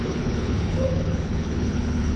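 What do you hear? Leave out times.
Steady machinery hum and noise from feed mill load-out equipment.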